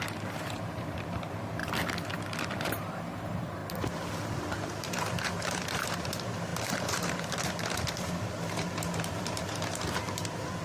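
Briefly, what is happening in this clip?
Plastic bag and cardboard packaging of a graphics card crinkling and rustling as the card is unwrapped and lifted from its box.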